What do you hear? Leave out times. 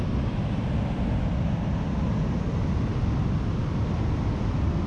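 Rushing white water of creek rapids and a waterfall: a steady, loud noise of falling water.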